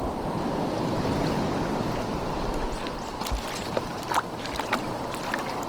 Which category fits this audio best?
Soundscapes > Nature